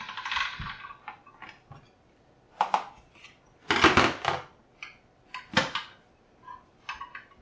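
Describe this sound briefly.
Hand-cranked all-metal pasta machine being turned.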